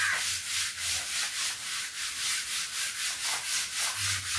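Whiteboard duster wiped back and forth across a whiteboard, a faint scratchy rubbing in quick, even strokes at about four a second.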